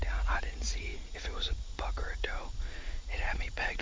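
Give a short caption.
Two people whispering, soft speech that the recogniser did not catch.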